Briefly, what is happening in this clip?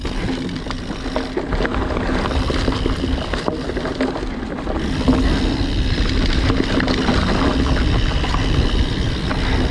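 Mountain bike riding along a dirt trail, heard from a chest-mounted GoPro: tyres rumbling over the ground with a steady hum and wind on the microphone, plus a few sharp knocks from bumps.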